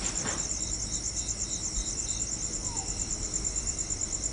Soundscapes > Nature
Chim Đêm - Night Birds 2025.12.08 21:22
Night and 2 birds (1 bird very close in bannana tree about 1 meter and other bird far). Record use Zoom H4n Pro 2025.12.08 21:22
nature, night